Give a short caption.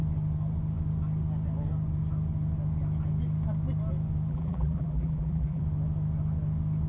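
Nissan Skyline R34 GT-R's twin-turbo RB26 straight-six heard from inside the cabin, first running steadily at low revs.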